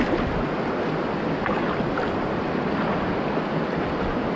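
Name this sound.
kayak paddling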